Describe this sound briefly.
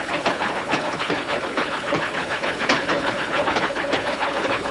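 Narrow-gauge Baldwin ten-wheeler steam locomotive working upgrade, a quick, even beat of exhaust and running gear with rail clatter.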